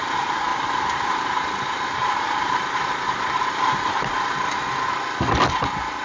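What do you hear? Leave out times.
A 2021 Royal Enfield Himalayan's 411 cc single-cylinder engine running steadily at low speed on a dirt track, heard from the bike itself. A few sharp knocks cut through.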